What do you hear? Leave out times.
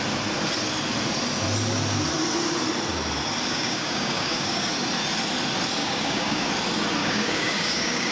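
Radio-controlled rear-wheel-drive drift cars sliding in tandem: a steady hiss of hard tyres skating over the smooth track, with high electric-motor whines that rise and fall as the throttle is worked.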